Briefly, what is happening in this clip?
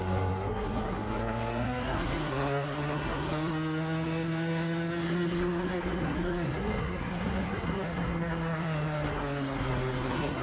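A 125cc racing kart engine at full throttle, heard from the driver's seat.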